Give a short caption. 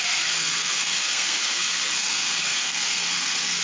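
Large horizontal band sawmill cutting lengthwise through a big log: a steady high hiss of the band blade in the wood.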